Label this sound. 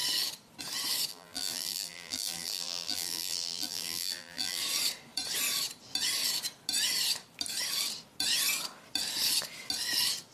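knife sharpening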